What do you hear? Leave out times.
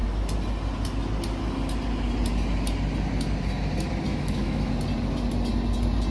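Shore Line East GP40-3H diesel locomotive sounding its air horn.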